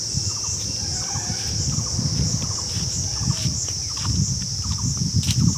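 A steady high-pitched drone of insects, pulsing slightly, with irregular footsteps on dry leaf litter and a dirt path underneath.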